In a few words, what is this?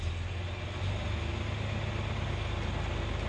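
tractor engine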